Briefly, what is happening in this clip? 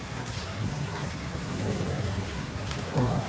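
Steady rain falling, its patter even throughout.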